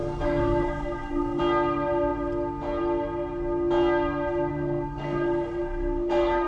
Dehrn, funeral, church bells
wed 06.08.2008, 14:45
funeral church bells in little village Dehrn